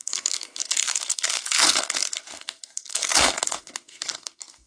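Foil hockey card pack being torn open and crinkled in the hands: a dense crackling that starts about a third of a second in, is loudest around two seconds in with another surge about three and a half seconds in, and dies away near the end.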